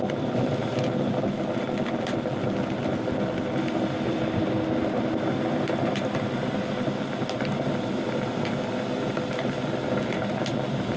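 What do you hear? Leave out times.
Fire burning a pile of sneakers, rubber soles and suede and fabric uppers: scattered sharp crackles and pops over a steady low rushing noise.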